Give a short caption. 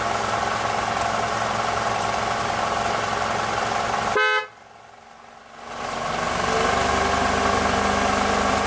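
Toyota 2AR-FE 2.5-litre four-cylinder engine idling steadily, heard from beneath the oil pan, with its rattle much reduced.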